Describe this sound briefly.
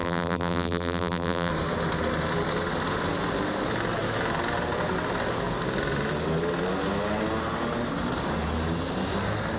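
A pack of Lambretta and Vespa scooter engines running together at close range.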